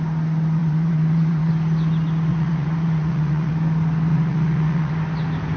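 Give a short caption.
A steady low machine hum at one unchanging pitch.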